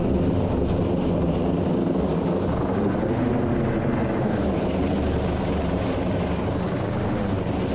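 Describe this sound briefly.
U.S. Coast Guard MH-65 Dolphin helicopter hovering close overhead during a basket hoist, its rotor and engines running loud and steady, with the pitch of its tones wavering slowly up and down.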